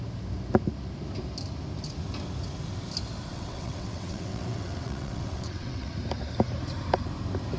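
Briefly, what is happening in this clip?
Road traffic.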